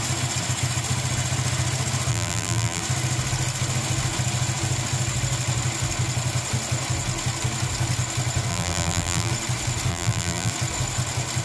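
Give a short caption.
Honda MD90's 90 cc single-cylinder four-stroke engine idling steadily while its carburetor adjusting screw is turned with a screwdriver to tune the mixture.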